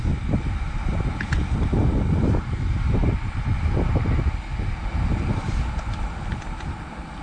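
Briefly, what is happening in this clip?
Gusty wind buffeting the microphone: a low rumble that swells and fades irregularly, with a faint steady hiss on top.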